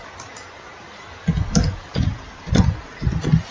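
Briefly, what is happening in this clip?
Computer keyboard keystrokes while typing a word.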